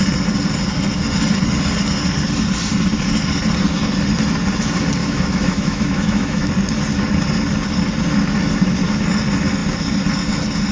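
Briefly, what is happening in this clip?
A few clicks.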